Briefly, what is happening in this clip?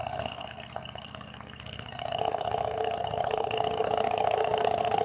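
Harley-Davidson motorcycle cruising along a road, its engine and wind rush heard together at a steady pitch.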